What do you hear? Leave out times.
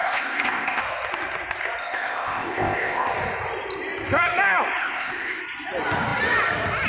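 Youth basketball game on a hardwood gym floor: the ball bouncing, short sneaker squeaks, and indistinct calls from players and spectators, all echoing in the large hall.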